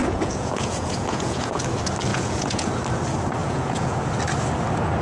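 Footsteps and scuffs on an asphalt driveway: a string of irregular short clicks, a couple a second.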